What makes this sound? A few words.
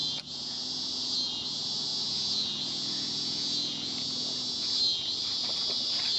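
insects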